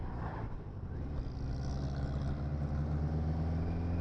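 Touring motorcycle's engine running on the road, with a low rumble of wind and road noise. From about one and a half seconds in, the engine note steadies and climbs slowly as the bike accelerates.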